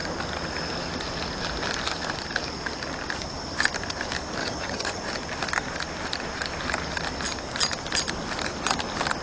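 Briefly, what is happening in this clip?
Irregular clicking and ticking from a Daiwa Revros 1000 spinning reel and light rod as a jig is worked back in.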